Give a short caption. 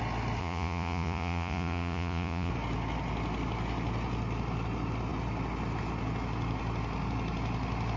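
Mahindra Arjun 555 DI tractor's four-cylinder diesel engine running steadily under load while driving an 8-foot Fieldking rotavator through the soil.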